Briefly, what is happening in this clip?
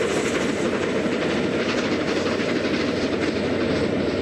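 The LNER A3 Pacific Flying Scotsman works hard up the steep Lickey Incline with a train of coaches.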